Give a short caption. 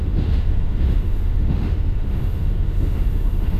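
KiHa 150 diesel railcar heard from inside the cabin at about 60–68 km/h: its Komatsu N-KDMF15HZ 450 PS turbo diesel drones low under power.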